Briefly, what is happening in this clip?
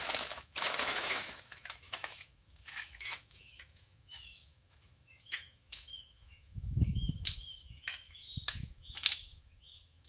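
Scattered light metallic clinks and taps, some ringing briefly, like small metal objects being handled.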